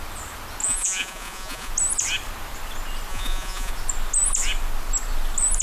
Warren Landing Rd, Garrison, NY, USA - Bird Sanctuary
Recorded on the Constitution Marsh Audubon Center and Sanctuary - a designated New York State Bird Conservation Area.
Zoom H6
Putnam County, New York, United States of America